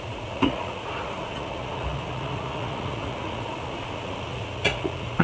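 Table noises of people eating: a sharp click of a utensil or dish about half a second in, and a few more near the end, over a steady low hum in the room.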